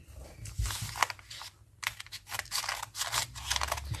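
Scissors snipping through the plastic wrapping of a magazine: a series of short, sharp cuts and crinkles, with a brief pause a little before the middle.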